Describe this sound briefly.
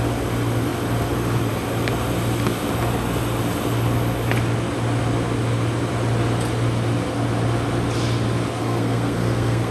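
Steady mechanical hum of a rolled ice cream cold plate's refrigeration compressor and fan running.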